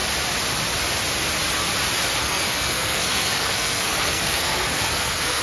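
The Rain Vortex, a tall indoor waterfall falling from an opening in a glass dome roof into its pool: a steady, even rush of falling water.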